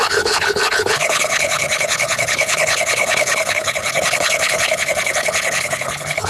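A scissor blade, the scissors taken apart, rubbed rapidly back and forth while held flat against a coarse reddish sharpening stone, a steady rasping scrape of several strokes a second. The dull, worn blade is being ground to restore its edge.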